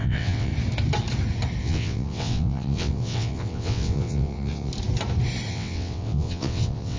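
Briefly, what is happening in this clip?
Ratchet wrench and socket extension clicking and clinking against metal as a spark plug is loosened and drawn out of its well, with scattered sharp clicks over a steady low rumble.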